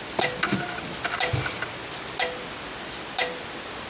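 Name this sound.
strobe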